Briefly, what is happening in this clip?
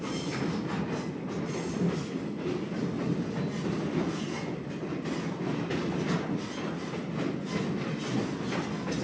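Caboose rolling along the track, heard from inside the car: steady running noise with wheels clacking over rail joints and frequent knocks and rattles, and wheel squeal now and then.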